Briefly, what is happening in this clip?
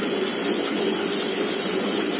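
Steady hiss from a pressure cooker of dal heating on a gas stove.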